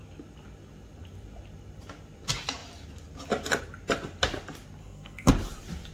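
Plastic lid of an ice cream tub being handled and pressed down: a run of short clicks and knocks, then one louder thump.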